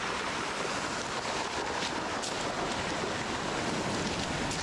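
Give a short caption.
Steady rush of ocean surf breaking near the shore at high tide, with wind blowing on the microphone.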